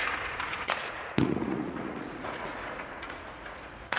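Hockey skate blades scraping on rink ice. About a second in comes a sharp crack of stick on puck, and half a second later a loud thud that rings on in the arena's echo.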